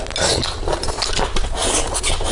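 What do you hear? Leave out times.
Close-up eating sounds of a person chewing spicy food: a steady run of short, crisp crunches and chewing.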